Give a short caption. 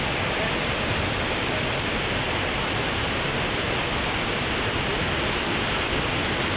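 Waterfall pouring down a rock chute into a plunge pool: a steady, even rush of falling water.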